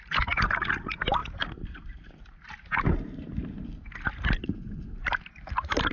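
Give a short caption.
Water sloshing and gurgling around a camera that is mostly underwater.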